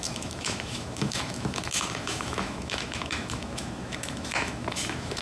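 Plastic snack packet crinkling as it is handled and pulled open by hand, in irregular sharp crackles.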